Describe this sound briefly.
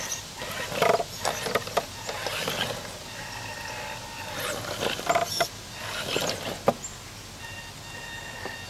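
Tamiya CR-01 scale RC crawler's electric motor and gearbox whining in short, irregular bursts as it is driven over logs, roots and bark, its tyres scrabbling on wood and dirt.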